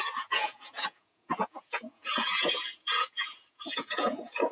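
Scissors cutting a long strip across a sheet of paper: a quiet, irregular run of short snips and paper crackle.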